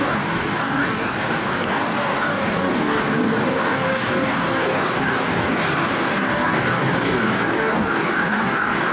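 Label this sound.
model train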